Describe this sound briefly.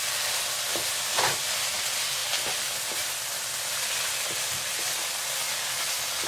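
Salmon chunks and peppers sizzling steadily in a hot nonstick frying pan as they are stirred with a wooden spoon.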